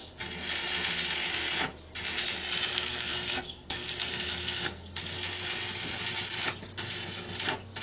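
Arc welding on a farm machine's steel frame: the arc runs in spells of one to two seconds, each broken off briefly before it is struck again, about seven runs in all.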